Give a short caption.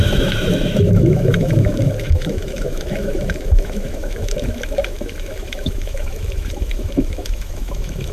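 Underwater sound picked up by a camera in its housing: a low, muffled water rumble broken by long bursts of rushing bubbles from a scuba diver exhaling through a regulator.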